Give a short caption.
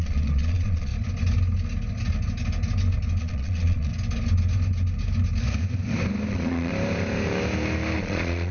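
Ford Pop drag car's engine heard from inside the cabin: a deep steady idle.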